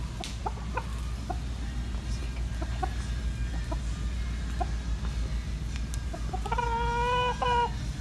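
Rooster clucking softly in short scattered notes, then giving one drawn-out call lasting about a second near the end, over a steady low rumble.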